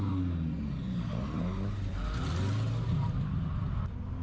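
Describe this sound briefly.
Drift cars' engines revving up and down again and again through their slides, sometimes more than one at once, with tires squealing and skidding on asphalt.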